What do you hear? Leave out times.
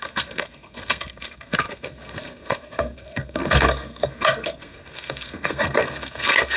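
A Matchbox toy car's blister-card package being torn open by hand: the card ripping and the plastic blister crinkling in a string of sharp rips and clicks.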